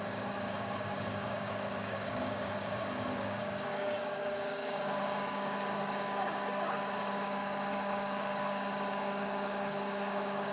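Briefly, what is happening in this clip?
7-inch metal-cutting bandsaw running steadily, its blade working through a metal workpiece, with a steady hum made of several tones over a grinding hiss.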